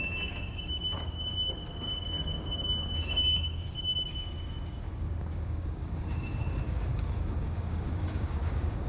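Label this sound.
rumble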